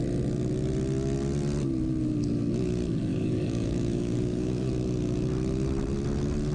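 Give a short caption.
Racing kart engine heard onboard at speed on a dirt track. Its pitch falls and climbs again several times as the driver lifts and gets back on the throttle through the corners.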